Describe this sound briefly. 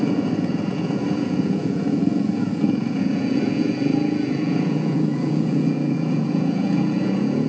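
Vehicle engines running steadily as a line of traffic passes close by: a passenger jeepney and motorcycle tricycles.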